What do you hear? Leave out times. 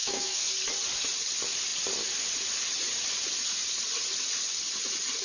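Ginger-garlic paste dropped into hot oil in a metal kadai.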